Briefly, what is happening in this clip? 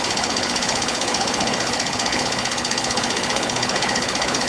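Air-charged alpha-configuration Stirling engine, built from a Chrysler RV2 air-conditioning compressor, running steadily without load, with the hiss of its propane flame burner.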